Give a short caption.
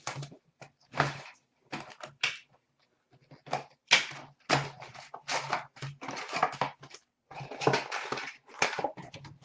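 Hands handling a cardboard hockey card box and trading cards: irregular rustles, scrapes and taps, one after another with short gaps.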